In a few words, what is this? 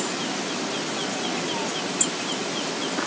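river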